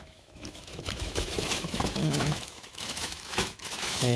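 Packaging being crinkled and torn open by hand, a continuous rustling crackle of many small rips and crinkles, as newly delivered BMX parts are unboxed.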